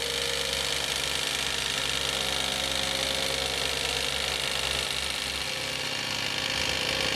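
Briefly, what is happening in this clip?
Heavy diesel construction machinery running steadily: a hydraulic excavator's engine with a rapid, even low pulsing.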